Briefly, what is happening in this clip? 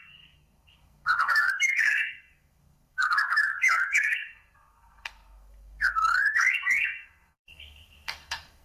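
White-rumped shama singing loudly: quick whistled notes.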